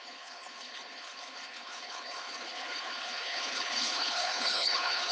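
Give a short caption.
Class 66 diesel locomotive.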